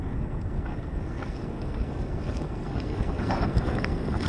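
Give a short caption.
Ocean surf and churning water close against a head-mounted GoPro in the water, with wind buffeting the microphone and sharp splashes now and then.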